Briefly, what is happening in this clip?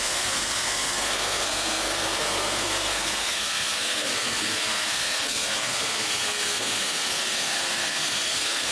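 Steady hiss of compressed air from a pneumatic robotic test machine.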